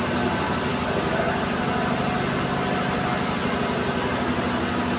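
A steady mechanical hum, like a running machine, with a low drone and a few faint steady tones; no sudden sounds.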